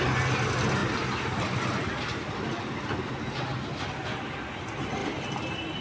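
Heavy diesel tractor-trailer passing close by, its engine humming while the long, loaded multi-axle flatbed trailer rattles and clanks over the road. The sound is loudest at first and fades as the rig moves away, the engine hum dropping out about two-thirds of the way through.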